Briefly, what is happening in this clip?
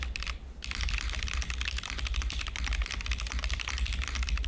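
Fast, continuous typing on a Vega custom mechanical keyboard fitted with retooled Cherry MX Black linear switches and GMK keycaps, with no foam in the case. The key clacks run in a dense stream.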